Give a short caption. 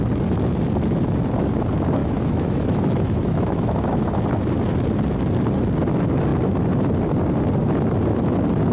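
Steady wind buffeting the microphone, a constant low rumble.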